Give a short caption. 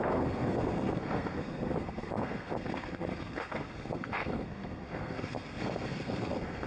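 Electric mountain bike ridden along a rough dirt forest trail: wind buffeting the microphone over tyre noise and the clatter of the bike over bumps.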